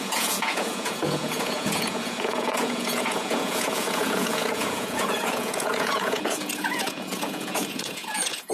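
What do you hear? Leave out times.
Paintbrush strokes brushing a clear finish onto a carved pine board, a soft scratchy patter.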